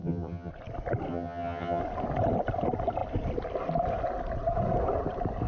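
Muffled underwater sound picked up by an action camera held by a swimmer: low rumbling of water moving past the housing from his strokes, under a steady drone. The sound goes dull as the camera dips under at the start and opens up again as it breaks the surface at the end.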